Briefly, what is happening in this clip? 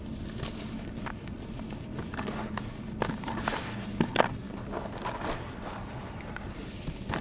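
Hands crumbling dry, dusty reused cement into water and squeezing it: irregular gritty crunches and crackles with sharp clicks, over a soft wet rustle.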